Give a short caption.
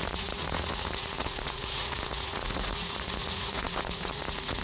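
Stick welding arc from a 1/8-inch 7018 electrode at 135 amps laying a fill pass on half-inch steel plate: a continuous crackle of dense, rapid pops while the rod burns.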